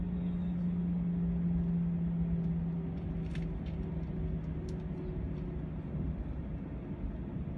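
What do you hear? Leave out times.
Airbus A321 cabin noise while taxiing: the engines at idle thrust and the cabin air make a steady low rumble.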